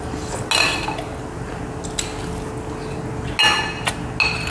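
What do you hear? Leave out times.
Metal spoons and forks clinking and scraping against ceramic plates and bowls as two people eat, in scattered irregular clinks that ring briefly.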